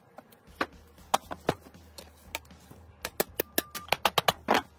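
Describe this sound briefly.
Steel screwdriver clicking and tapping against the rusted steel parts of an AK-47 as the handguard assembly is pried loose. The taps are irregular.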